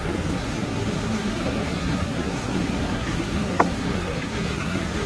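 Electric trolling motor running with a steady low hum, a few faint ticks over it.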